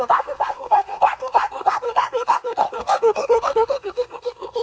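Chickens clucking in a rapid run of short, repeated calls, about four a second.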